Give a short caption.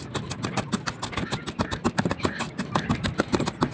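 A round grinding stone pounding and crushing garlic cloves in a stainless steel bowl.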